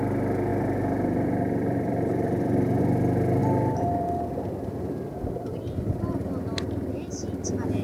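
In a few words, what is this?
engine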